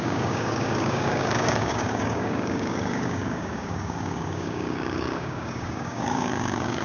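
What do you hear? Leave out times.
A procession of cruiser motorcycles passing one after another on a highway, their engines running steadily and the sound swelling and fading as each bike or pair goes by.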